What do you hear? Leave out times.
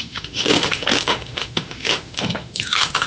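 Close-up crunching and chewing of tangerine tanghulu: the hard sugar coating cracks into many sharp crackles between the teeth as the candied tangerine is chewed.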